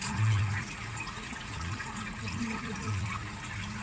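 Water trickling steadily through a hydroponic tower, over a low hum that swells and fades every half second or so.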